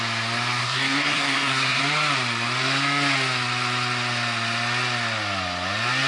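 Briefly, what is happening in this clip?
Chainsaw on an Alaskan chainsaw mill ripping a slab lengthwise from a monkey puzzle log, the engine running steadily at high revs under load over the hiss of the cut.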